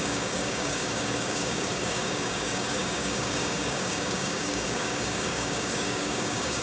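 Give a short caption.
Shower running: a steady spray of water hissing without change.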